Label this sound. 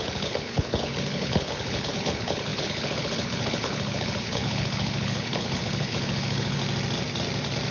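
motorcycle engine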